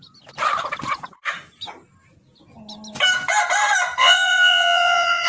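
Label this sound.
rooster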